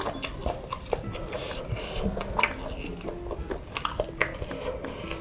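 Close-miked chewing of a mouthful of food, with wet mouth sounds and scattered small clicks and crunches.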